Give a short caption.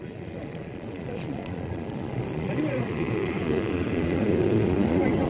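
Steady rushing wind and road noise from a bicycle ride.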